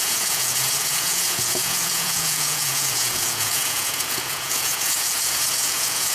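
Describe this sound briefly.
Thin plastic-gloved hands rubbing hair dye through wet hair: an uneven wet squishing and crinkling that swells and fades as the hands move, with a few light clicks.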